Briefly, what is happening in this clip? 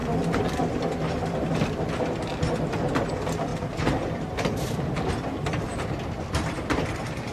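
Loaded iron ore hopper wagons on a 762 mm narrow gauge railway rolling slowly past, with a steady low rumble and their steel wheels clicking and clanking over the rail joints.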